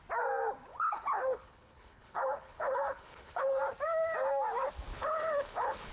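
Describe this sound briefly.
Hunting dogs baying on the trail of wild boar.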